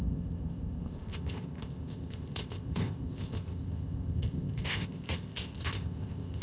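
Bubble wrap around a boxed scale crinkling and crackling as the package is handled and turned over: scattered short crackles, with a louder rustle near the end, over a steady low hum.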